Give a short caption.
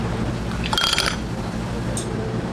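Glass and metal clinks as preserved lemon slices are spooned from a glass jar into a tall glass of ice: scattered light clinks and taps of the utensil against the jar and glass, and of slices and ice shifting, over a steady low hum.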